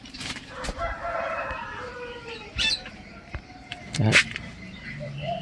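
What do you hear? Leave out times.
A rooster crowing in the background.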